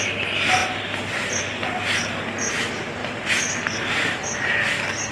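A long-handled garden rake scraping loose dry grass over bare soil in a few separate strokes, with a short high chirp repeating about once a second.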